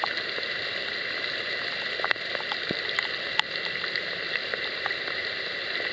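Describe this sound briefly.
Heavy rain falling steadily, with scattered sharp taps of drops striking hard surfaces close by.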